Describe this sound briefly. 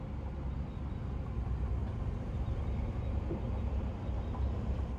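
Heavy diesel earthmoving machinery working: a deep, steady engine rumble whose pitch rises and falls a little as the load changes.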